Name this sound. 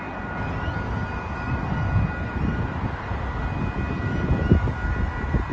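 wind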